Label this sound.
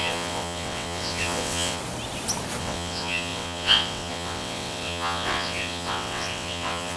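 birds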